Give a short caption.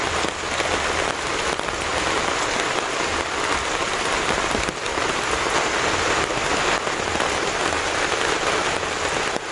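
Heavy rain falling steadily, with many separate drops striking a tarp overhead.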